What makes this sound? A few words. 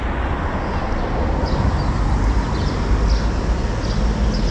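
birds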